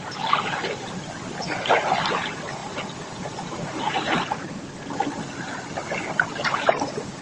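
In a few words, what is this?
water lapping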